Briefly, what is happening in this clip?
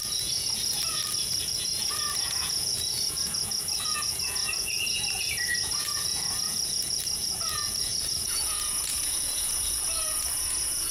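Night insects such as crickets trilling steadily in two high, finely pulsing bands.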